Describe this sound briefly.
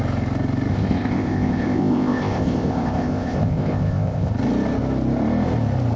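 Quad (ATV) engine running under load on a rough trail, its revs rising and falling over and over as the throttle is opened and eased, heard from on board.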